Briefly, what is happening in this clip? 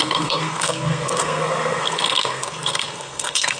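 Cassette spacers and an 18-tooth Chris King singlespeed sprocket being slid by hand onto a bicycle's rear freehub body.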